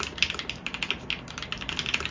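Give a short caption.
Continuous typing on a custom Alice-layout mechanical keyboard with an acrylic case and full acrylic plate, lubed and filmed Everglide Waterking linear switches and PBT keycaps: a soft, thocky clatter of keystrokes, the soft quality coming from slightly overlubed switches.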